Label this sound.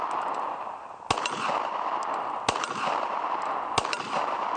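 handgun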